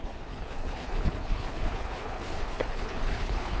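Wind rushing over the microphone of a camera riding on a moving electric scooter: a steady, loud low rumble with no engine note.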